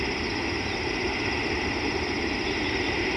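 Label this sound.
ambient noise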